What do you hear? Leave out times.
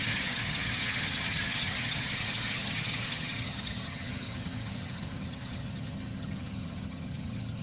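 N-gauge model train running past: a steady rushing hiss of its metal wheels on the rails and its small motor.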